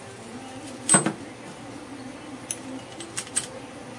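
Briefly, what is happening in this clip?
Metal clanks from a Jeep Wrangler JK front driveshaft's CV joint being handled on a workbench.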